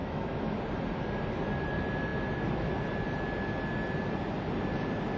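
Steady cockpit noise of an Airbus A320 on final approach, air and engine sound at an even level. A faint steady high tone joins about one and a half seconds in.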